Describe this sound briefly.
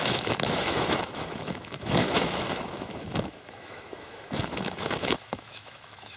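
Light rain falling on a plastic bag draped over the camera, heard as many scattered sharp taps of single drops.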